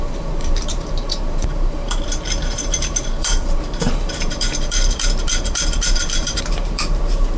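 Small metallic clicks and clinks of a hex screwdriver and nut driver on steel screws and nylon-insert lock nuts, as countersunk screws are tightened through a carbon-fibre drone frame, with a light metallic ringing at times and one sharper click a little over two and a half seconds in.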